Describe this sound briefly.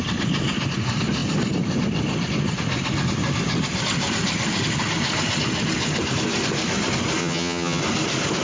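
Bulleid Battle of Britain class three-cylinder 4-6-2 steam locomotive 34070 Manston running past under steam with its train of coaches, loud and steady.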